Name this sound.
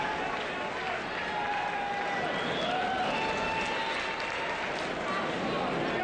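crowd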